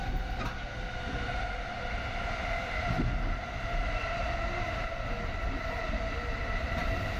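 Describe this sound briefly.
Commuter train running at steady speed, heard from inside the car: a constant low rumble under a steady whine held on several pitches.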